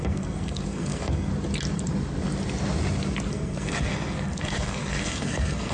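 A silicone spatula stirring cooked spaghetti through thick tomato sauce in a frying pan: soft wet squishing with scattered light clicks, over a faint steady low hum.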